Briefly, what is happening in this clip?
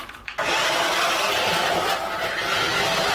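A New Bright Forza Camaro toy radio-control car's small electric motor and gears run with a steady, noisy whir as it drives and spins about on a slick wooden floor.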